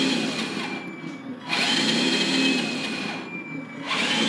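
Simulated truck engine sound from the LESU 1/14 RC tractor truck's sound module, revved in three throttle blips. Each blip rises and then falls in pitch, and the third begins near the end.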